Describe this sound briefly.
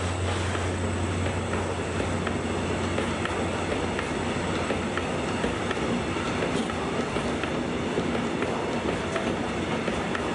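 Two BB 67000-series diesel locomotives with SEMT Pielstick V16 PA4 engines working at full power up a steep grade.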